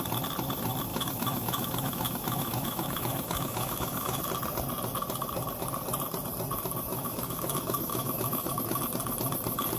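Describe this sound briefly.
Miniature live-steam beam engine of a Sakrausky toy locomotive running free with its wheels lifted off the track: rapid, even mechanical chatter of exhaust beats and linkage.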